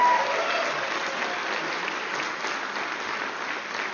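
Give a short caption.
Audience applauding steadily.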